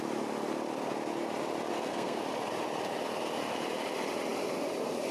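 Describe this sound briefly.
Steady rushing background noise with no distinct events standing out.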